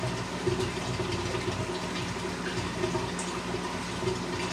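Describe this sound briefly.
Fish room ambience: an aquarium pump running with a steady hum, under faint water trickling and small scattered ticks and patters.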